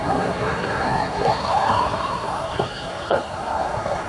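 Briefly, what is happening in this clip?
Electric RC cars driving on a dirt track, their motors' faint whine rising and falling in pitch with the throttle.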